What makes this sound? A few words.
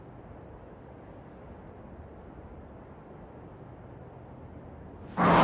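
sound effect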